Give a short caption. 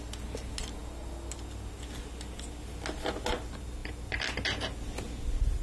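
Small hard plastic clicks and taps as LEGO Technic liftarms, pins and a gear are pressed together by hand, in short clusters.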